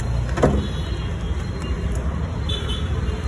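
Steady low rumble of street noise, with one sharp knock about half a second in.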